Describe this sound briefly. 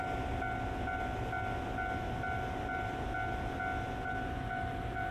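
EF65 electric locomotive standing with its auxiliary machinery running: a steady hum and whine made of several held tones.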